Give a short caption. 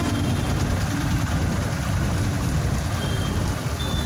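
Busy night street traffic heard while riding through it: a steady rumble of engines and wind.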